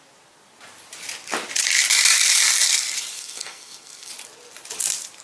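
Crisp fried papdi crushed by hand: a dense crackling crunch about one and a half seconds in, then a few lighter crackles as the broken pieces are crumbled over the plate.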